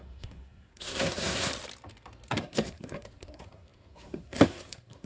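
Plastic Lego-baseplate tabletop of a kids' table being handled and flipped over. There is a rustling clatter of plastic about a second in, then a few sharp hollow plastic knocks, the loudest near the middle and toward the end, as the top is set back in place.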